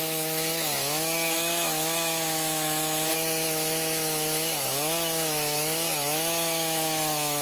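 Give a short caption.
Two-stroke chainsaw running at high revs while cutting through wood.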